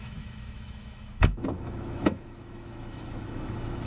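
A car's boot lid slammed shut, heard from inside the boot: one loud thump about one and a half seconds in, then a second, sharper knock under a second later, over a steady low hum.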